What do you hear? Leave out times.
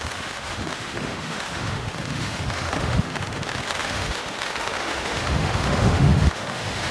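Steady rain pattering on a wet cobblestone street.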